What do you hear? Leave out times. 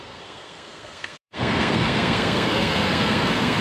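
White water of a rocky hill stream and waterfall rushing over boulders: a loud, steady rush.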